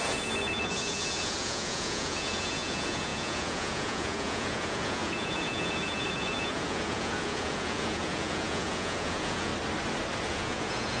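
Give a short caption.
High-pressure car-wash wand spraying with a steady hiss. A mobile phone rings over it.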